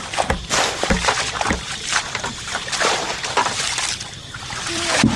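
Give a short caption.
Repeated splashing and sloshing of muddy water as it is scooped up and thrown out of a shallow paddy puddle with a plastic drum.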